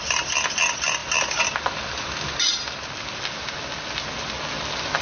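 A spoon stirring and clinking quickly in a small steel bowl of green chilli sauce and water for about two seconds. Then a steady sizzle as the sauce is poured onto rice in a hot, thin wok.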